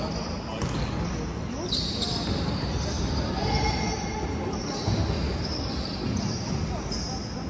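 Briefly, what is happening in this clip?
Sounds of a basketball game in an echoing gymnasium: the ball bouncing on the hardwood court amid the general noise of play.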